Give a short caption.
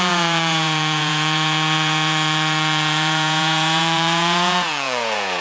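Stihl MS660 two-stroke chainsaw held at full throttle while cutting into the base of a large chestnut oak.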